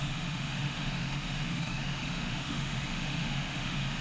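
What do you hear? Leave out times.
Microlight trike's engine and pusher propeller running steadily at cruise power in flight, with wind rushing past the microphone.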